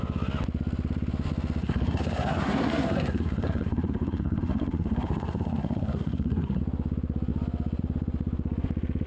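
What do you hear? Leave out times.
Dirt bike engines.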